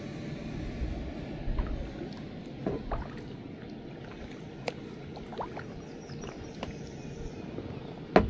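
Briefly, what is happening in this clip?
Kayak paddling on a river: the paddle dips and water trickles and pours off the blade over steadily moving water, with scattered sharp clicks.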